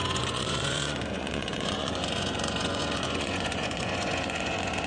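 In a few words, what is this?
RC car engine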